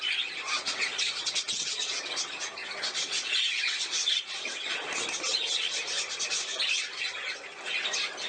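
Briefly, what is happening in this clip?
Budgerigars chattering continuously, a dense run of short calls and squawks.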